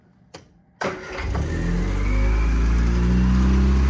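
Two faint clicks, then about a second in a Triumph Spitfire 1500's four-cylinder engine catches abruptly. Its revs climb and then settle into a steady idle that is super high, a fault the owner can't cure by turning down the idle.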